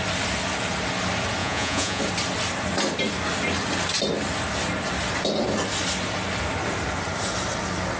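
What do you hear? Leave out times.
Butter chicken gravy sizzling in an iron pan over a high gas flame, under a steady rushing noise. A steel ladle stirs it and clanks sharply against the pan about a dozen times.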